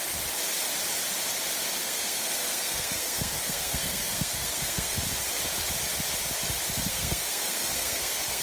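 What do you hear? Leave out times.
Thin waterfall pouring down a rock face and splashing onto the rocks below: a steady rushing hiss of falling water.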